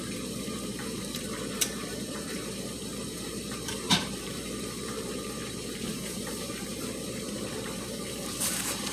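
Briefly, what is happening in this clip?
Steady low rushing kitchen noise, with a few faint clicks and taps scattered through it.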